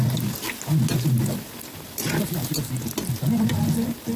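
Metal spatula clicking and scraping against an iron kadai as bread pieces are turned in hot oil, a few sharp clinks over a faint sizzle.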